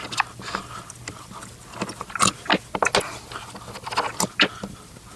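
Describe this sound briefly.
Small metal clicks and clinks of an Allen key turning out the 3/16 Allen head bolts on an outboard intake manifold. A handful of sharp, irregular ticks are heard.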